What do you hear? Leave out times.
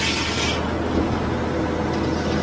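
Large circular sawmill blade cutting lengthwise through a log as the carriage feeds it past. The mill's machinery hums steadily underneath.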